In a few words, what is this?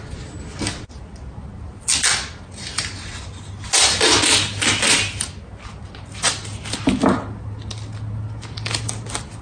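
masking tape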